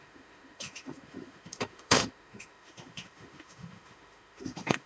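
Scattered computer-mouse clicks and light knocks, with one louder thump about two seconds in and a sharp click pair near the end as the program is launched.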